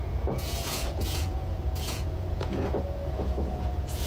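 Aerosol setting spray hissing from a can in about five short puffs, the longest near the end, with a few faint clicks between.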